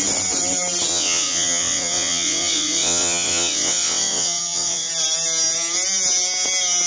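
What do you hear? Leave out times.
Milwaukee M12 FUEL 3-inch compact cut-off tool's brushless motor spinning up and its abrasive wheel cutting into a steel bar. The pitch wavers as the cut loads the motor.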